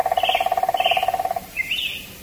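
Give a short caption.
Great spotted woodpecker drumming on a tree.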